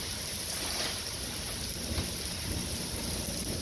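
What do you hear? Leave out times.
Thunderstorm: steady rain falling on the street, with rumbles of thunder.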